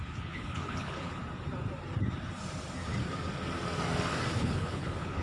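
Running noise of a moving tourist tram, heard from on board: a steady low rumble of motor and wheels with wind rush. A louder rushing noise swells from about two and a half seconds in, as a motor scooter goes past.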